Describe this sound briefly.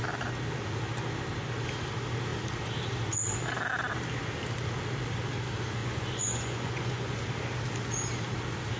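Blue-and-yellow macaws giving short, raspy croaks.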